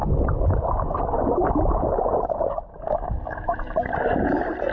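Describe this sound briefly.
Muffled underwater gurgling and bubbling around a swimmer, heard from a camera under the water, with air bubbling out of his mouth.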